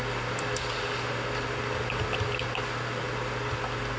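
A few short computer keyboard clicks, mostly about two to two and a half seconds in, over a steady low hum.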